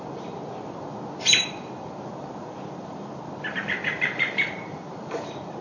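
American robin distress calls: one sharp, loud call about one and a half seconds in, then a rapid run of about eight notes around four seconds in, and a faint single note near the end.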